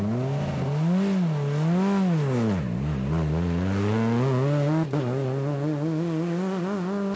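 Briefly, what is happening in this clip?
Renault Clio Super 1600 rally cars' 1.6-litre four-cylinder engines at full throttle, the revs climbing and dropping again and again with gear changes and lifts through the corners.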